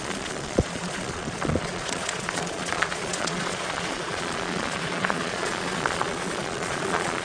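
Loaded bicycle rolling along a dirt forest road: steady tyre and road noise with scattered clicks and rattles from the bike. It cuts off abruptly near the end.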